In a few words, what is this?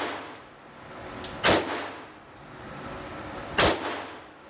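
gunshot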